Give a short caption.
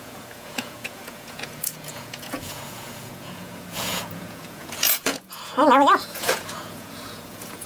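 Light metallic clicks and clinks from soldering a small brass plug terminal with a soldering gun: the gun's tip and the terminal knocking against each other and the board.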